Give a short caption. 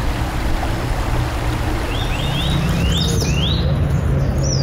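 Small songbirds singing: repeated short phrases of five or six quick rising notes.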